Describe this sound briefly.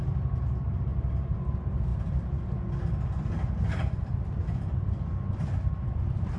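Volvo Plaxton President double-decker bus running along, heard from inside the passenger saloon.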